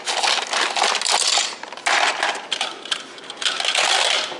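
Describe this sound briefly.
Hard plastic toys clattering and rattling against one another and the plastic laundry basket as they are shifted by hand, in three bursts of busy clicking knocks.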